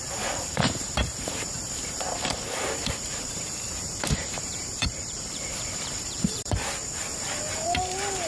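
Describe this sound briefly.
About a dozen sharp knocks at uneven intervals, over a steady high drone of insects.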